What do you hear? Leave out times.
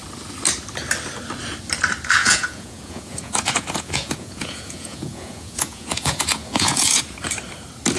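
Snap Circuits plastic parts being snapped onto and pulled off the base grid: irregular sharp clicks and snaps, with a few short rustling scrapes of handling.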